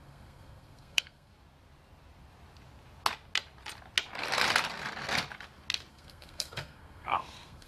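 Clanks, knocks and scraping of a heavy Nissan Leaf battery pack being pried off a furniture dolly with a long bar and sliding down onto concrete: one sharp click about a second in, then a burst of clanks and a scrape in the second half.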